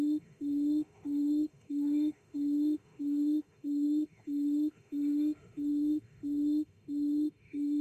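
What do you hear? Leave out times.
Recorded quail call played through a speaker as a lure.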